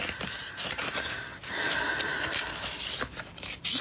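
Pages of a paperback sticker book being flipped through by hand: a run of quick, crisp papery flicks and rustles.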